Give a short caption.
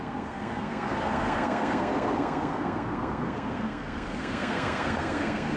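Road traffic: vehicles passing one after another, each swelling and fading.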